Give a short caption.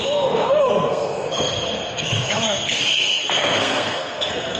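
Badminton doubles rally.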